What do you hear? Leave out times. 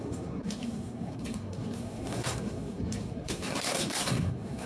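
Cardboard shipping box being opened by hand: a knife slitting the packing tape, and the cardboard scraping, rustling and knocking as the flaps are pulled back, with several sharp taps.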